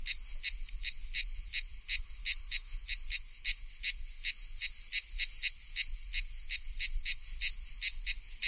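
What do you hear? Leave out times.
Cicada calling.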